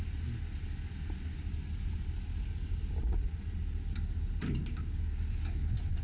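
Steady low rumble of the Chevrolet Silverado 2500's engine idling, with a sharp clunk a little over halfway through.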